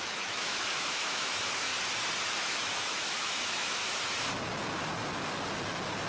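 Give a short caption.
English Electric Lightning's Rolls-Royce Avon turbojets on a ground run: a loud hiss with a whine that rises in pitch as the engines spool up.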